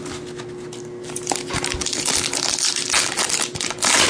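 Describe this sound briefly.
Foil wrappers of 2010 Bowman Chrome baseball card packs being torn open and crinkled by hand, in irregular bursts of crackling.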